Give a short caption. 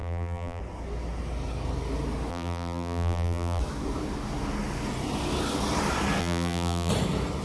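Road traffic: a steady low rumble of vehicles.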